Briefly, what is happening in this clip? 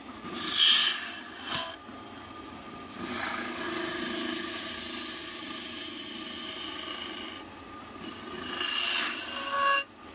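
Wood lathe running with a steady hum while a long-handled gouge cuts inside a spinning wooden bowl, in hissing, scraping bursts as shavings come off.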